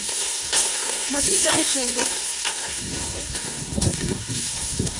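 Tomato, coriander and capsicum base sizzling in oil in a pot while it is stirred, with a few sharp knocks of the spoon against the pot.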